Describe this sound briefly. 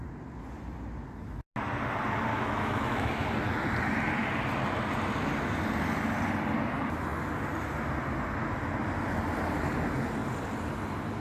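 Road traffic noise: a steady wash of cars and tyres on a nearby road.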